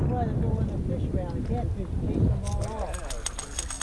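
Low wind rumble on the microphone with faint voices in the background, then, in the last second or so, a fast run of sharp clicks while a small catfish is being unhooked with pliers at the side of the boat.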